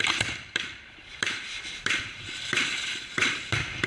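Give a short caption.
Fireworks going off on the ground close by.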